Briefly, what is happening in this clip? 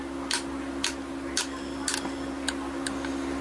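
A tissue blade chopping a log of polymer clay.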